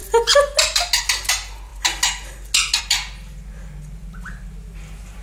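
Alexandrine parakeet giving a rapid series of about a dozen loud, harsh screeches over about three seconds, then falling quiet. These are the agitated calls of an angry parrot.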